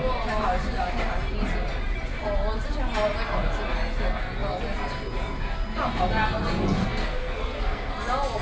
Guangming Rd., Beitou Dist. - In the restaurant
in the Yoshinoya, Ordering counter, Dialogue between high school students, Binaural recordings, Sony PCM D50 + Soundman OKM II